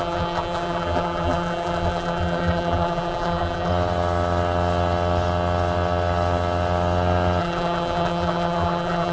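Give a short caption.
Small 2 hp Yamaha outboard motor running steadily under way, a constant buzzing hum that holds one pitch throughout.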